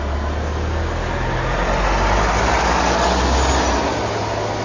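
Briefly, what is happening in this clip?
New Flyer D60HF articulated diesel bus pulling away from the stop.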